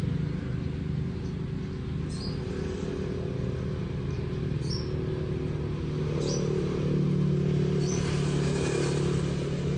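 A steady low motor hum made of several pitched tones, swelling a little about seven seconds in, with short high chirps about once a second over it.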